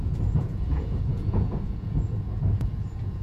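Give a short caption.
Sunrise Izumo sleeper train (a 285 series electric train) running, heard from inside the carriage: a steady low rumble with irregular clicks and knocks from the wheels on the track.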